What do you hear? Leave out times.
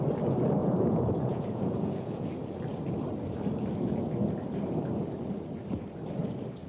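Steady rain falling.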